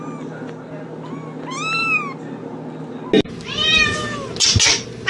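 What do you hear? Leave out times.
Cats meowing.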